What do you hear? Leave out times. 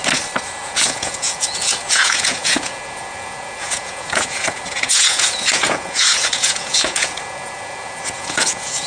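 Paper pages of a booklet flipping and rustling in the hands, with small handling clicks throughout.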